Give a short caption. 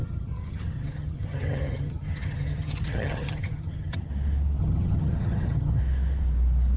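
Steady low wind rumble on a body-worn action-camera microphone, with scattered light clicks and rattles from a spinning reel being cranked.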